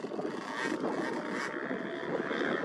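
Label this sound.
dirt bike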